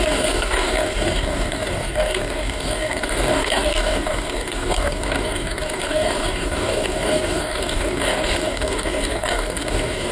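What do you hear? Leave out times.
Bicycle rolling along a sandy gravel track: tyres crunching, the ride rattling, and a steady hum throughout, with a couple of brief knocks from bumps in the path.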